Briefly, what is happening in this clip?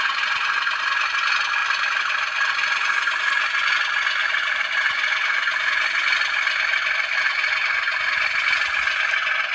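Model railway diesel locomotives and flask wagons running on the track: a steady mechanical running sound.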